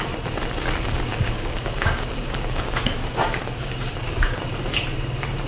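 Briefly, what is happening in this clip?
Soft scattered clicks and handling noises as a baby macaque pats newborn puppies on a cushion.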